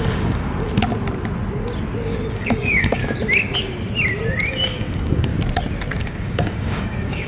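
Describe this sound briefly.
Birds chirping in the background.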